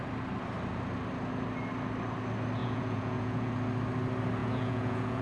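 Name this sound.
crane assembly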